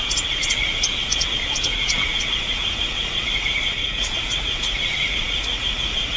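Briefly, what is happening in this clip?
Outdoor woodland ambience of birds and insects.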